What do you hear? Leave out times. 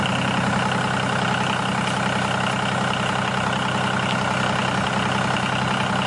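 Miniature DIY toy tractor's small motor running steadily.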